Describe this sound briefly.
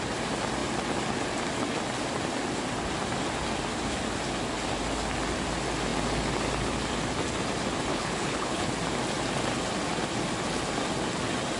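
Heavy rain pouring steadily onto roofs and a wet concrete alley, water running off the eaves in a dense, even hiss.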